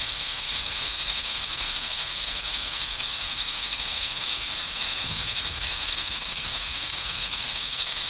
Sound effects > Other mechanisms, engines, machines
Pressure cooker (or pan) at work
Pressure cooker at work. Recorded with Zoom H2.
vapor, pressure